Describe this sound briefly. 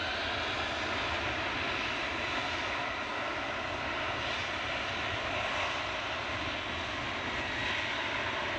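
Airbus A330-300's twin jet engines running as the airliner taxis.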